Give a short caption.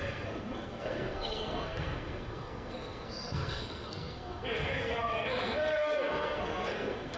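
Basketball being dribbled and bouncing on a hardwood gym floor, with scattered knocks, short high squeaks and players and spectators calling out, all echoing in a large hall.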